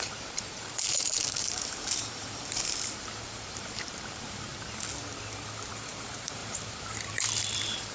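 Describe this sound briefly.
Handling noise from unhooking a small bass caught on a topwater popper: scattered clicks, rustles and light knocks of the rod, reel and lure being handled.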